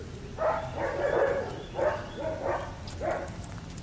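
A dog barking: a run of barks starting about half a second in, then three shorter barks over the next two seconds.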